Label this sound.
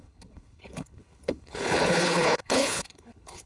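power screwdriver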